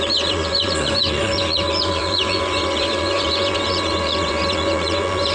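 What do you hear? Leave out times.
A tray of newly hatched chicks peeping constantly, many high peeps overlapping, over the steady hum of the incubator.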